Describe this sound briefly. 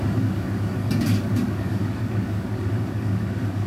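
Steady low hum of a kitchen fan running over the stove.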